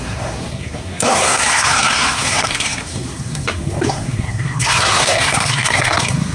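Water poured from a plastic dipper into a steel basin of small scaled fish to rinse them, in two pours of about a second and a half each. A few short knocks come between the pours and near the end.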